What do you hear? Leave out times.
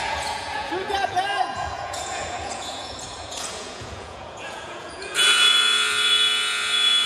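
A basketball being dribbled and bouncing on a hardwood gym floor during play, with players' shouts, all echoing in a large gym.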